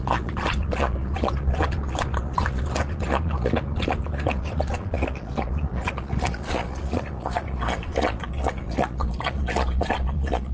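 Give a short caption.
Dog eating soft seafood jjamppong noodles from a metal pan: a steady run of quick, wet licking, chewing and tongue clicks as it laps the food up off the pan.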